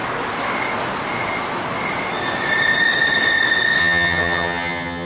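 Crickets chirping in a steady pulse over a hiss of night ambience, with a high steady whine for about two seconds in the middle. A low vehicle rumble comes in near the end as a car's headlights approach.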